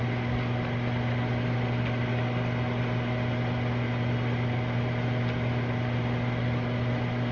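Microwave oven running with a steady hum.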